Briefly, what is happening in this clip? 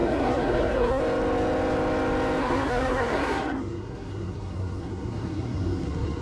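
Lead diesel locomotive of a BNSF freight train, BNSF 6102, sounding its horn in the grade-crossing pattern, long, long, short, long: the signal for approaching a public road crossing. A steady rumble of the train runs underneath.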